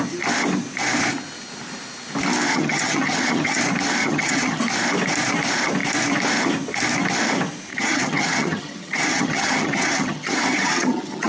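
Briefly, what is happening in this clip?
T-shirt printing machine running as it prints black lettering onto a green shirt. It makes a steady mechanical whir with rapid, dense clicking, broken by a few brief pauses.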